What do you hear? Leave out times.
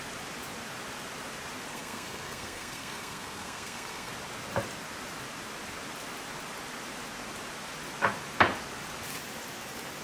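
Scattered sharp knocks and cracks from bricks being set down against each other and dry wood being split off a log by hand, over a steady hiss.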